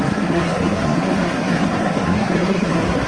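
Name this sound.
machine noise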